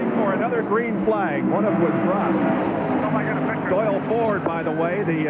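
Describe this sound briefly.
Field of NASCAR Winston Cup stock cars' V8 engines running at speed on a restart: a loud, dense, steady drone, with car after car passing and their pitch sliding as they go by.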